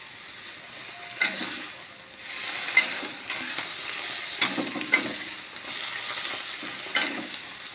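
Metal spatula scraping and clanking against a wok as sliced napa cabbage is stir-fried, with a low sizzle underneath. There are a handful of sharp clanks, one every second or two.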